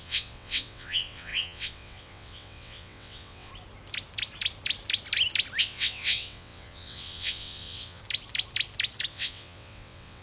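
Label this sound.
bird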